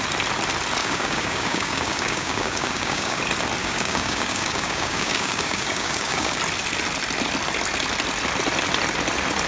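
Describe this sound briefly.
Steady rain falling, an even hiss with scattered sharper taps of single drops.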